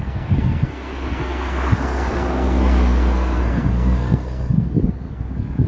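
Airbus A320's jet engines running as the airliner turns at the runway end, the roar swelling to a peak about halfway through and easing off again. Gusts of wind buffet the microphone near the start and end.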